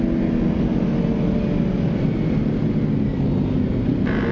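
Kawasaki sport motorcycle engine running while riding, heard from the rider's seat over heavy wind rush; the engine note eases down slowly at first. A steady higher tone joins about four seconds in.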